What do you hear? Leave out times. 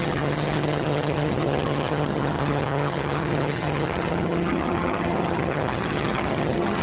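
A helicopter running loud and steady overhead, its drone slowly shifting in pitch as it moves.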